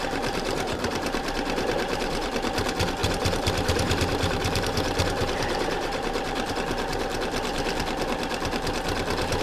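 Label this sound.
sewing machine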